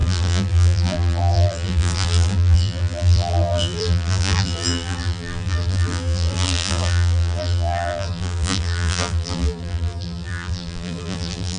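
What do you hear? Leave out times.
Knife scraping and prying at rotten palm-trunk fibre, with a few sharp clicks and cracks. Birds call behind it.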